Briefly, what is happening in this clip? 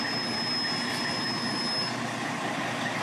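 1991 Grumman FireCat fire engine running steadily.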